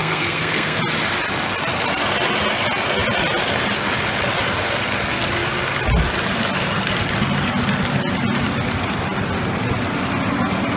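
Model Class 50 diesel locomotive and its coaches running past on model railway track: a steady rattle of wheels on the rails with a few light clicks. There is a single low thump about six seconds in.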